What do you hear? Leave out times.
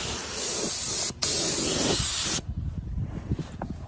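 Compressed-air gravity-feed paint spray gun spraying green paint.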